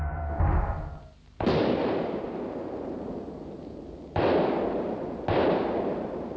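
Four sudden bangs, a smaller one first, then a loud one a little under two seconds in and two more later, each trailing off over a second or two like blasts or fireworks.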